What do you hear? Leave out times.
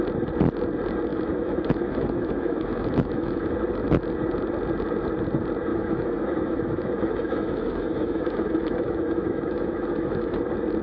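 Steady rush of wind and tyre noise on a camera mounted on a road bike riding in a group at about 45 km/h, with a few faint clicks scattered through it.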